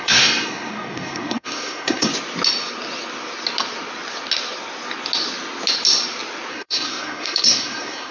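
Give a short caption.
Scattered light knocks and clicks of hands, dough and a wooden rolling pin on a hard stone countertop as bread dough is pressed flat and rolled out.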